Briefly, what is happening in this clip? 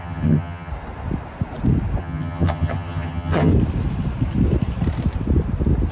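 Hand tools and engine-bay parts being handled.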